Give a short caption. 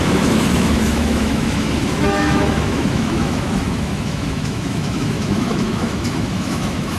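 Train passing close by and moving away, its wheel and rail noise slowly fading.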